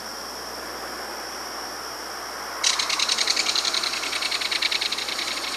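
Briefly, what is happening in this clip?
Belted kingfisher giving its dry, rapid rattling call.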